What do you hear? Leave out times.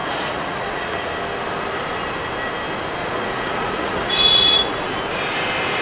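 Jet engines of a Japan Airlines Boeing 767-300ER landing, a steady even roar as it touches down and rolls out along the runway.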